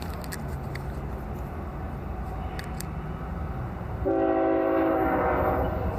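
Approaching CSX diesel locomotive rumbling low, then its air horn sounds one loud chord-like blast of several tones about four seconds in, tapering off after a second or so.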